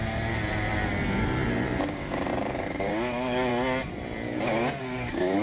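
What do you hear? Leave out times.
Honda CR125's two-stroke single-cylinder engine revving hard through the gears on a motocross track, its pitch climbing and dropping again and again as the rider shifts and rolls off, with sharp knocks now and then.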